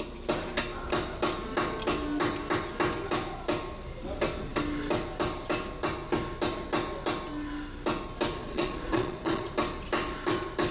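A fast, steady run of sharp metallic knocks, about three a second, each with a short ring.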